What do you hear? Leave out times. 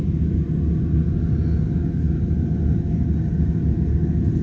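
Combine harvester cutting oilseed rape, heard at a distance as a low steady rumble.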